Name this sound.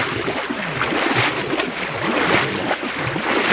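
water splashing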